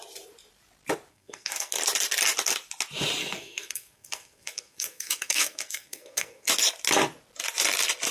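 Foil trading-card booster pack being crinkled and cut open with small scissors: several short bursts of rustling, snipping and light clicks.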